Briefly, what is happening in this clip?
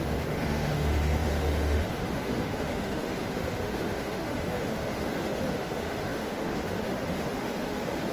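Heavy rain falling steadily, an even hiss.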